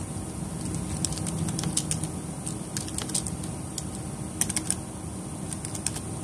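Typing on a computer keyboard: irregular clusters of faint key clicks as shell commands are entered, over a low steady room hum.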